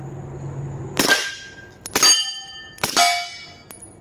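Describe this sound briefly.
Suppressed Glock 17 firing subsonic 147-grain 9mm rounds.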